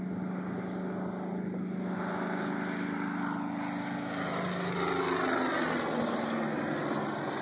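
P-47 Thunderbolt's 18-cylinder Pratt & Whitney R-2800 radial engine at takeoff power as the fighter climbs past. The drone grows to its loudest about five and a half seconds in, its pitch falls as the plane goes by, and it fades near the end.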